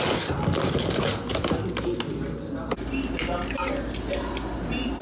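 Kitchen handling sounds around a stainless-steel mixing bowl: a loud, brief noisy burst at the start, then scattered clinks and knocks of utensils and ingredients against the bowl, with a sharper knock about three and a half seconds in.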